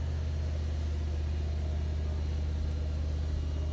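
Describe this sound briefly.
Two Crossfire XSV3 15-inch subwoofers in a pickup truck playing a loud, deep bass tone, heard from outside the truck.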